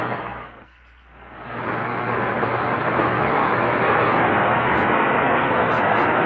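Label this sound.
radio static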